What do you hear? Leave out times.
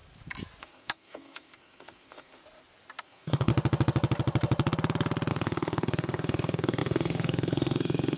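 Steady high-pitched insect drone, with dry rustles and light taps of bamboo strips being tied around bamboo poles on dry leaves.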